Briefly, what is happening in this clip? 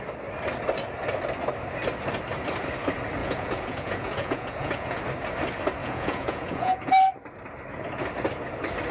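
Hunslet narrow gauge steam locomotive hauling its train, heard from an open carriage just behind it: steady running noise with the wheels clattering over the rail joints.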